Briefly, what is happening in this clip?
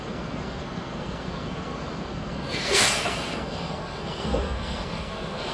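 Log skidder's diesel engine working with its backup alarm beeping in short even pulses as it reverses while blading a muddy logging road.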